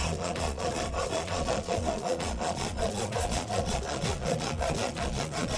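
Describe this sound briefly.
Hand pruning saw cutting through a branch: steady back-and-forth strokes rasping through the wood.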